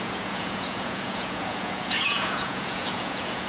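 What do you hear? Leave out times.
White-cheeked starlings calling.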